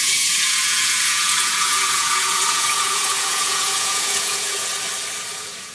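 Water from a pull-out kitchen faucet's spray head running into a stainless steel pasta pot: a steady hiss with a ringing note from the filling pot. It fades out about a second before the end.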